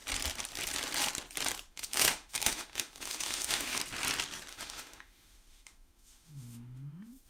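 Thin clear plastic bag crinkling and rustling as it is opened and a mop pad is slid out of it, dense for about five seconds and then quieter.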